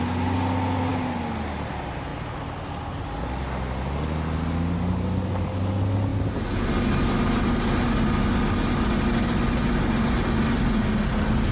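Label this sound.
truck engine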